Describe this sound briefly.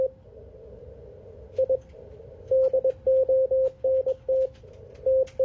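Morse code (CW) on an HF ham radio: a single tone of about 500 Hz keyed on and off in characters and words, with longer pauses between groups. Between the characters, band noise hisses through the narrow CW filter, and there are a few faint clicks.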